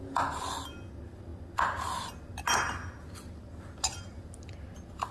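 Paring knife cutting the tough rib out of a softened cabbage leaf on a wooden cutting board: four sharp taps of the blade on the board, the first two followed by a brief rustle, then a few lighter taps near the end.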